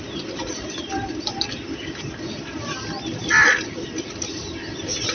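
House crows feeding, with one harsh caw about three and a half seconds in over a low, steady background murmur and scattered faint ticks.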